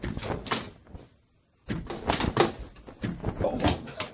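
A quick run of short knocks, clacks and rustles in two bursts, with a brief silence about a second in.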